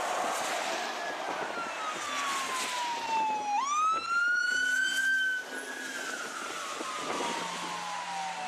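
Emergency vehicle siren: one long falling wail, a quick rise about three and a half seconds in, then a slow fall again. Under it, a steady hiss of tyres on the wet road.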